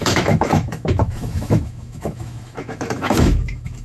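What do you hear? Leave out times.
Plastic dashboard panel of a Polaris Ranger UTV being handled and pressed back into place by hand: a string of knocks, taps and clicks.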